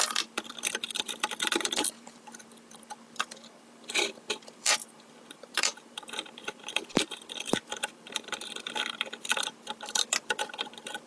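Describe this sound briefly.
Irregular small metallic clicks, taps and scrapes of tweezers and a soldering iron tip working a blown resistor's leads free from the terminal lugs of a vintage multimeter's switch wafer.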